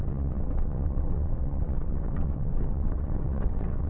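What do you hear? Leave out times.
Car driving over cobblestone paving, heard from inside the cabin: the engine runs under a low rumble from the tyres on the stones, with small rattles and knocks.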